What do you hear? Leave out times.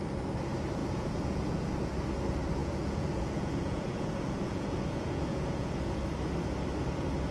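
Steady cabin roar inside a Boeing 757-232 during the climb after takeoff: its Pratt & Whitney PW2037 turbofans at climb power and air rushing past the fuselage, heard from a window seat over the wing.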